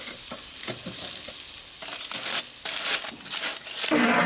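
Pork steaks sizzling over a charcoal grill, with scattered sharp clicks of metal tongs against the meat and the grill grate. A short voice comes in near the end.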